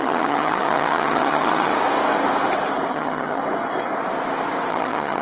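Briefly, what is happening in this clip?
Highway traffic noise.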